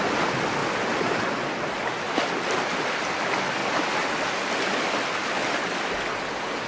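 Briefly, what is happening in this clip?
River rapids rushing around a boat running through whitewater.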